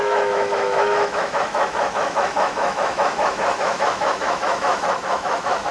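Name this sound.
model train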